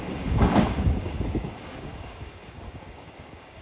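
Wheels of the last container flat wagons of a freight train clattering over rail joints, a quick run of clacks about half a second in, then the train's rumble dropping away and fading as it recedes.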